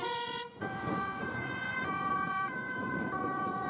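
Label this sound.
siren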